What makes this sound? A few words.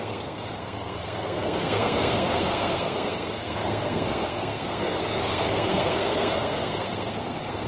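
ocean waves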